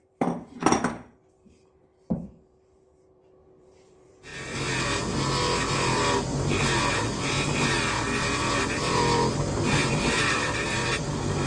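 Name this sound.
disc sander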